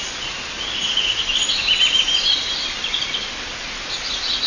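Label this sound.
bird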